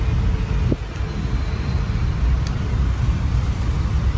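Street traffic: a steady low rumble of passing vehicles, with a short knock about a second in.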